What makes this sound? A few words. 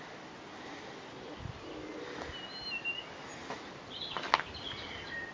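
bird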